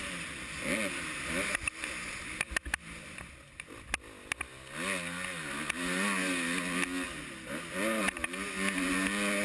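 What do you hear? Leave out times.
Dirt bike engine revving hard and dropping back again and again, its pitch climbing and falling with each burst of throttle, with wind rushing over the bike-mounted microphone and scattered knocks from the bumps.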